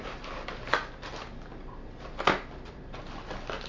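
Cardboard box and packaging being handled: light rustling with two sharp clicks, about a second and about two and a half seconds in.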